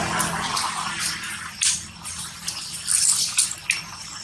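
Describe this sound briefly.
Long-tailed macaque chewing food: scattered short, wet mouth clicks and smacks.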